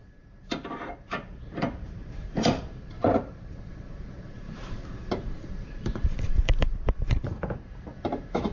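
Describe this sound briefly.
Irregular metal clinks and knocks of a wrench and 24 mm socket being fitted to and worked on the bolt of a ball joint separator tool under the car's front suspension, with a few quick clicking runs.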